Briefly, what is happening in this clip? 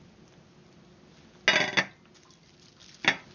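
Sandwich wrapping paper crinkling and rustling as it is folded tightly around a toast sandwich.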